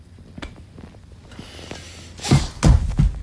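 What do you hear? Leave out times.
Handling noise from a phone being picked up and moved.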